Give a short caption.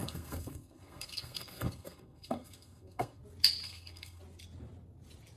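Cardboard boxes and packed e-bike conversion kit parts being handled: irregular knocks, rustles and light clatter.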